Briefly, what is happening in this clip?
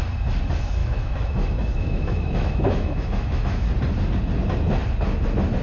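R142/R142A New York City subway train pulling out and running past, with a heavy continuous rumble, wheels clacking over rail joints, and a thin electric motor whine coming and going at a few points.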